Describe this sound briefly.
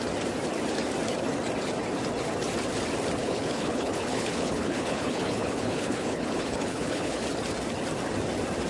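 Steady rain.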